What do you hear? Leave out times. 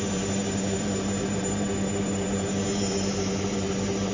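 Teco (Hoover-built) 9 kg front-loading washing machine spinning at a steady high speed, its motor and drum giving a steady whine at one pitch.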